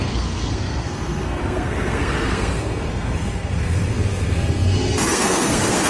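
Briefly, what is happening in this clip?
City street traffic rumbling.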